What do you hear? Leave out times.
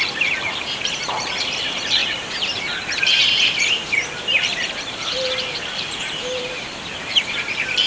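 Many birds chirping and singing together, a dense overlapping chorus of quick high calls, with a low short note repeated underneath and a few faint knocks.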